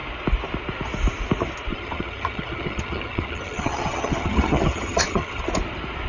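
Trekking pole tips and footsteps clicking and tapping irregularly on granite boulders, with one sharper click about four and a half seconds in, over a steady hiss.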